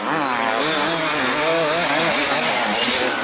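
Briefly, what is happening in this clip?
250 cc two-stroke motocross bikes revving hard, the engine note constantly rising and falling as the riders work the throttle through the track.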